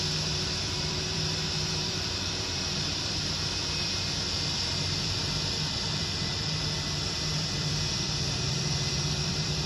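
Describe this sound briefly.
Airbus A319 jet engines running at idle after start: a steady roar with a high whine.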